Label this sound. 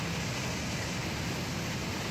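level crossing alarm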